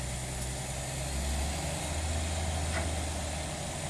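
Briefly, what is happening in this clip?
Heavy diesel engines of a DTH borewell drilling rig and its compressor truck running steadily, over a constant rushing hiss of air and water blowing out of the borehole.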